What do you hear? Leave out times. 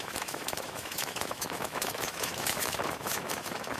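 Harness-racing Standardbred's hooves beating rapidly on the dirt track at racing speed as it pulls the sulky, over a continuous rush of noise.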